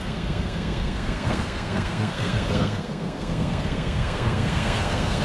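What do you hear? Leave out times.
Wind buffeting the microphone in a loud, uneven rumble, over the wash of small waves and water lapping in the shallows.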